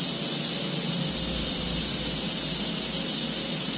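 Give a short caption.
A steady high-pitched hiss.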